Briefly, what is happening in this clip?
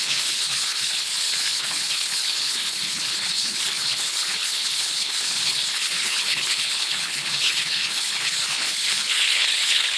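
Slices of meat searing in a hot frying pan, a steady loud sizzle.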